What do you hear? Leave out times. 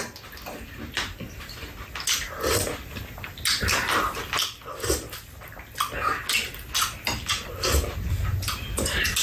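Metal spoons and chopsticks clinking irregularly against bowls and a metal tray, with the mouth sounds of two people eating.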